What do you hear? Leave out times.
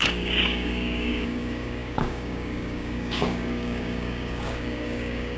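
Low steady electrical hum.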